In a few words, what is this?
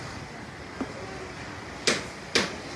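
hammer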